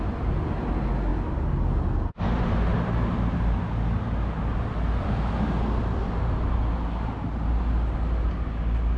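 Steady road traffic noise from cars on a town street, a low even rumble and hiss, broken by a brief drop to silence about two seconds in.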